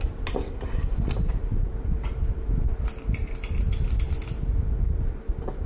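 Quick, light clicks and scrapes of a metal spring-release cookie scoop working cookie dough out of a stainless steel mixing bowl and onto parchment paper, with a little rustling of the paper.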